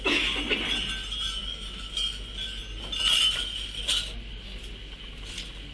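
Light clinks and knocks of glass and small objects handled on a table, a few sharp ones about a third of half a second in and again between two and a half and three and a half seconds in, over a steady low electrical hum.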